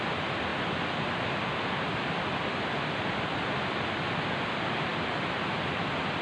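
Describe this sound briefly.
Steady, even rush of fast-flowing muddy river water.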